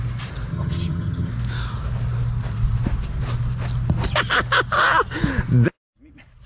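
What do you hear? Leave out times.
Steady low hum of a JUGS football-throwing machine's spinning wheels.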